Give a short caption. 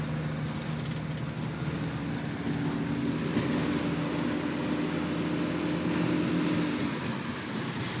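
Car engine running and tyre and road noise heard from inside the cabin while driving slowly through town; the engine hum shifts in pitch a few times with speed.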